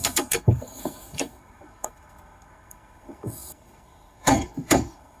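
Click-type torque wrench on a tow bar frame bolt: a quick run of ratchet clicks at the start, then two sharp clicks about half a second apart near the end as the wrench breaks at its set torque of 60, the sign that the bolt is tight.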